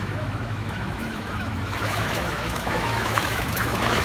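Floodwater splashing and sloshing around people wading through it, louder from about halfway through, over a steady low hum.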